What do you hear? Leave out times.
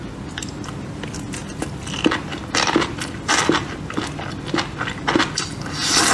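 Close-up mouth sounds of eating chili-coated food.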